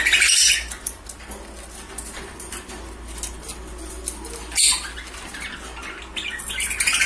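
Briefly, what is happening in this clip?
Small pet parrots chirping in short, shrill bursts, on and off throughout.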